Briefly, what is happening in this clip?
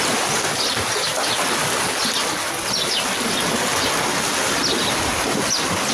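Small birds chirping.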